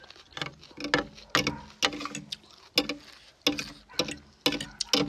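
Close-up mouth sounds of eating papaya salad with squid and instant noodles: chewing and lip smacks, sharp wet clicks coming irregularly about twice a second.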